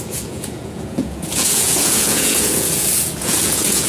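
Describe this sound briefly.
Thin plastic shopping bags rustling and crinkling as they are handled, in several bursts.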